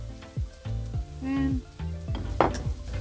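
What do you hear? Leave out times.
Onions, garlic and fresh ginger sizzling in olive oil in a wok, stirred with a spatula that scrapes and taps against the pan.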